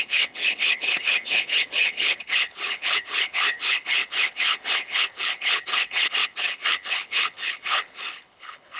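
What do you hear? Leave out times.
Hand bow saw cross-cutting a log, in rapid, steady back-and-forth strokes of the blade through the wood.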